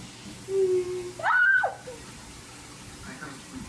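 Water stirred in a glass vase fish bowl as a gloved hand reaches in, with a short, high-pitched squeal about one and a half seconds in.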